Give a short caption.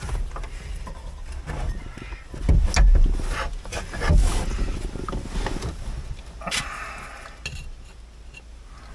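Scattered knocks, clicks and rustling as the welder's control box and its wiring are handled and fitted into a vehicle dashboard, with a few louder knocks.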